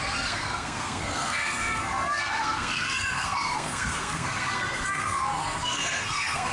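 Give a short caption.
Many children's voices at once: a continuous hubbub of children playing and calling out.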